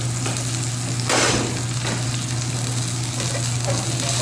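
Coho salmon fillet sizzling steadily in bacon fat in a skillet as it finishes cooking, with one sharp clack about a second in.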